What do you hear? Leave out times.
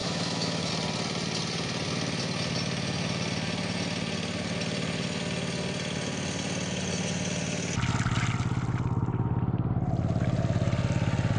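Two-wheel walking tractor's single-cylinder diesel engine running steadily as it pulls a loaded trailer.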